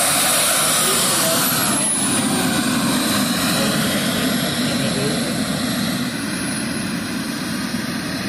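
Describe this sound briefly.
Twin JetCat P80 model jet turbines of a large RC Bombardier CRJ 200 running on the ground with a loud, steady whine.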